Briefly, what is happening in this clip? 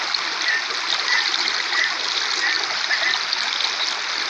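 Muddy rainwater runoff flowing steadily over a breached earthen field bank into a flooded field.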